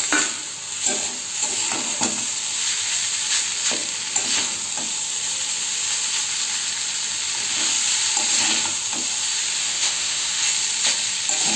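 Boiled Maggi noodles and vegetables sizzling in oil in a metal kadai while a metal spatula stirs them, with a steady sizzle and scattered scraping strokes of the spatula against the pan.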